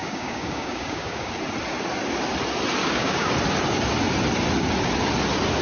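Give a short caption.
Small surf waves breaking and washing through shallow water.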